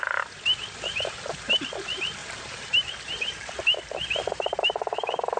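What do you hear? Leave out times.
Male guttural toads (African common toads) giving their pulsed, snoring breeding calls.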